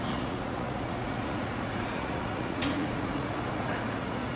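Steady low mechanical hum throughout, with one sharp click about three seconds in.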